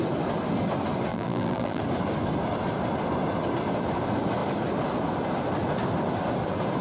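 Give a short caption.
Freight train wagons rolling past at speed, a steady, loud rumble of steel wheels on rail with rapid clicking as the wheels cross the rail joints.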